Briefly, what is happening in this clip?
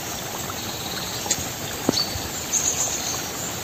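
Autumn woodland ambience.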